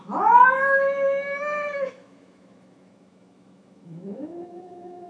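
Cats caterwauling in a territorial standoff: a brief sharp cry, then a long, loud yowl that rises and holds for nearly two seconds. About four seconds in comes a lower, quieter drawn-out yowl.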